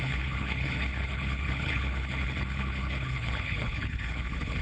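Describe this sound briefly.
Small engine of a miniature Corvette race car running steadily at speed, heard from onboard.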